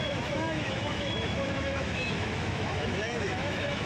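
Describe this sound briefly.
Steady roadside traffic noise with several people talking in the background.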